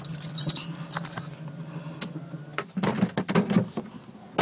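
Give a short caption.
Car keys jangling and clicking at the ignition as the car is switched off, with scattered clicks and rustles.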